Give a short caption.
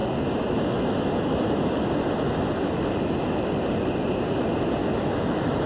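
Steady rushing airflow over the wing-mounted camera's microphone as an ultralight trike glides with its engine switched off; no engine or propeller note is heard.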